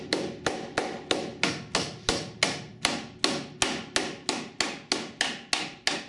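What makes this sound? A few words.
hammer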